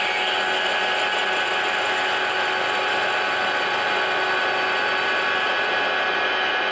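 Metalworking centre lathe running under power, a steady mechanical hum and whine with several steady tones, while a knife tool is fed across the workpiece face taking a 0.5 mm facing cut. A high thin tone fades out about two-thirds of the way through.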